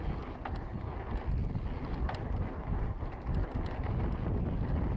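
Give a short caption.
Wind buffeting the microphone of a mountain bike ridden along a dirt trail, with tyre noise and scattered clicks and rattles from the bike over the bumps.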